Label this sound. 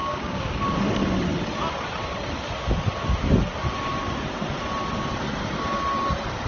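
reversing alarm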